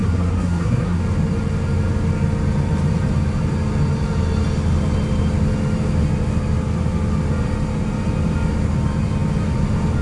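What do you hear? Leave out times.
Cabin noise inside an Airbus A350-900 taxiing after landing: a steady low rumble with a faint even hum.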